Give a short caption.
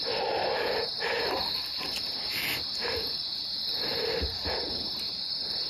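Insects trilling in one steady, unbroken high drone, with a few faint rustles.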